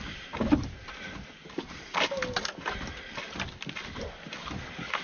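Footsteps on a dirt trail at a steady walking pace, about two steps a second, from a person carrying a canoe overhead, with a short falling squeak-like tone about two seconds in.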